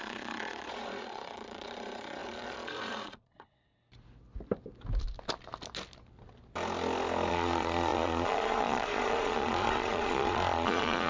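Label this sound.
electric ratchet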